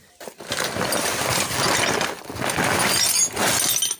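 A woven plastic sack rustling and crinkling as it is dragged off a pile of steel spanners and wrenches, with the tools clinking and clattering against each other.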